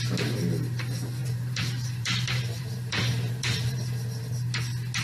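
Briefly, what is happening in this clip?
Chalk on a blackboard as words are written: faint, scattered taps and short scrapes, over a steady low hum.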